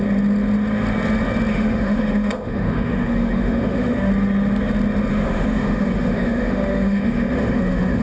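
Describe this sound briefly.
Renault 5 GT Turbo rally car's turbocharged four-cylinder engine, heard from inside the cabin.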